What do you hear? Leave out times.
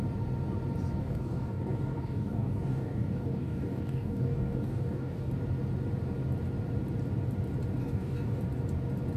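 Airbus A319 cabin noise heard from a window seat over the wing during the landing approach with flaps extended: a steady roar of engines and airflow.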